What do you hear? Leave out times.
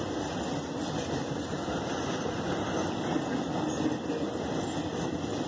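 Empty flat wagons of a long freight train rolling steadily past, their steel wheels running on the rails in a continuous, even noise.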